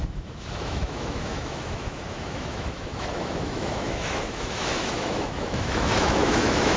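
Small surf breaking and washing up a sandy beach, with a strong cold wind buffeting the microphone in a low rumble. The wash swells louder near the end.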